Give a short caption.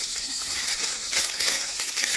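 Plastic snack packets crinkling and rustling in irregular bursts as snacks are handed out to a crowd of rhesus macaques, over a steady high-pitched hiss.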